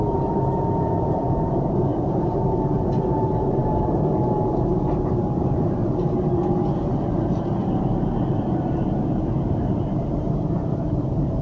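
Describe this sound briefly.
Metro train running, heard from inside the passenger car: a steady rumble of wheels on rails with a faint electric motor whine that slides slowly down in pitch.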